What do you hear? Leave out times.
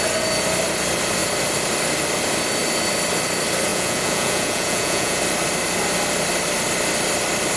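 Subway car of a 7 train standing directly overhead, its under-car equipment giving a steady hum and whine with several steady tones.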